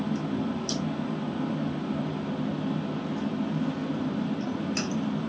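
Steady low room hum with a few faint, short ticks as the sensor bracket arm of a shaft alignment demonstration rig is turned by hand.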